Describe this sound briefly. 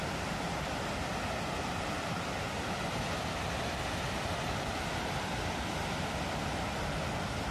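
Steady rush of water pouring over a small concrete spillway into the pool below.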